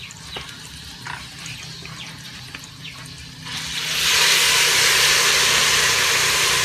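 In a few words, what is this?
cooking pot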